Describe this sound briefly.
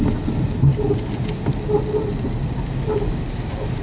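Inside a car creeping along at low speed while towing a trailer: steady low engine and road noise from the cabin.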